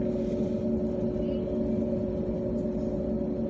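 Jet engines of an Airbus A320-family airliner running steadily while the plane taxis, heard inside the cabin as an even hum with a few held tones and no build-up of thrust.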